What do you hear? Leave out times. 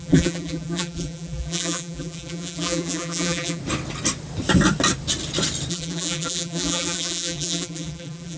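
Plastic Lego bricks being handled and fitted together.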